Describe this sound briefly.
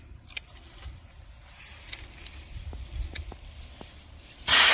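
Compressed-air blow gun blasting soil off freshly dug ginger roots: a loud, steady hiss of air.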